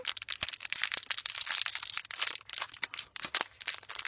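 Small clear plastic sachet crinkling and crackling irregularly as fingers work at it to open it.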